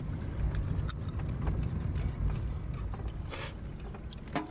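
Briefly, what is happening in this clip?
Car running, heard from inside the cabin.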